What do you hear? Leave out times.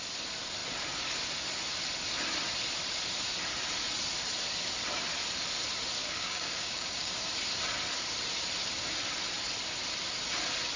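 Ex-Victorian Railways R class steam locomotive R766 hissing steam as it stands at the platform.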